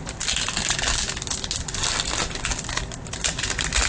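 Shiny foil wrapper of a 2021 NFL Mosaic trading-card pack crinkling in the hands as it is handled and torn open, a quick run of crackles.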